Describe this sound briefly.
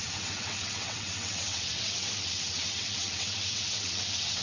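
Tezgam Express passenger train running at speed, heard from an open coach window: a steady rumble of wheels on rail under a loud rushing hiss of wind.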